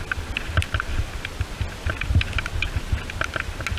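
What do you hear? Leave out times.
A small non-motorized boat being paddled on a lake.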